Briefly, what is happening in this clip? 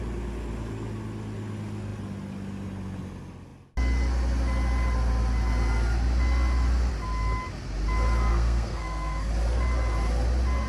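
Heavy diesel earthmoving machinery running.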